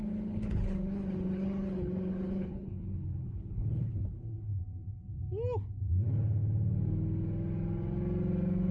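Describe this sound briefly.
2018 Ford Mustang GT's 5.0-litre V8 running under way, heard from inside the cabin.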